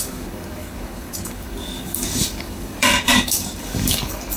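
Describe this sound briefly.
Stainless steel plate clinking against the rim of a cooking pan as dhokli pieces are slid off it into the gravy.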